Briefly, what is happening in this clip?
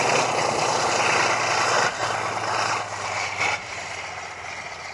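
Narrow-gauge diesel locomotive engine running with a steady low drone. After a sudden cut, a quieter train sound swells and fades away as it passes.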